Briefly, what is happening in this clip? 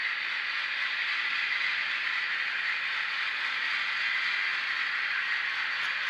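HO scale model train, an ALCO RSD-4/5 diesel locomotive pulling passenger cars, running along the track.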